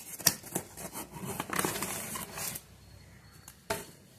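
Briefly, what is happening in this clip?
Taped cardboard parcel being torn open by hand: tape and cardboard ripping and rustling, with sharp snaps and crinkling of the packaging.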